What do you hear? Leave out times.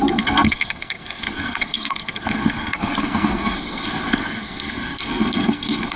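Water splashing and dripping beside a plastic kayak as a landing net is lifted out and brought aboard, with several sharp knocks of gear against the hull.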